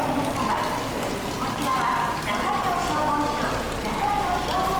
riding a bike along a roof covered market street. (roland r-07)